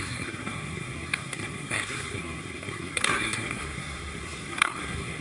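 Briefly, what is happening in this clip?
A group of sport ATV engines running at the starting line, idling with throttle blips.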